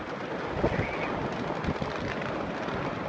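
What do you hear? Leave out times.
Many distant fireworks going off together: a steady rumble of bursts.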